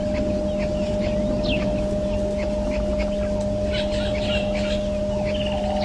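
Wild birds giving scattered short chirps and whistles, with a fast rattling trill near the end. Under them runs a steady electrical hum and a low rumble from the outdoor microphone.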